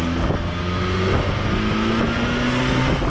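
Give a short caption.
BMW S 1000 XR's inline-four engine pulling under acceleration on the move.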